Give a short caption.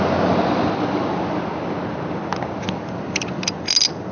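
Sharp, hard clicks, like hard stones knocking on a hard surface, a few faint ones first.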